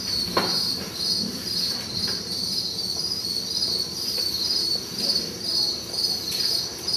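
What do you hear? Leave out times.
Crickets chirping in an even, pulsing rhythm, over a faint low background rumble.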